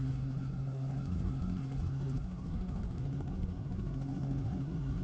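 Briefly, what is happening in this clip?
Small piston-engine helicopter, a Robinson, running on the ground.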